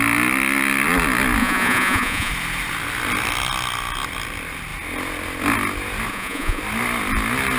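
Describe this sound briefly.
Motocross bike engine revving hard as it is ridden around a dirt track, its pitch climbing and dropping again and again with throttle and gear changes. Its level drops.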